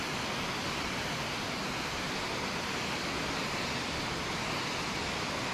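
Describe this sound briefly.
Waterfall.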